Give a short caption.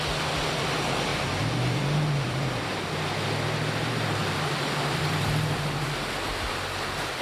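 An off-road vehicle plowing through a deep mud hole: a loud, steady rush of splashing water against the vehicle.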